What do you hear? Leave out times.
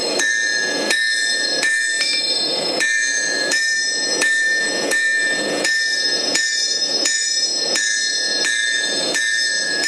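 Hand hammer forging a red-hot steel bar into a graver blank on a small steel anvil. A steady, even run of blows, with a bright high ring from the anvil carrying on between strikes.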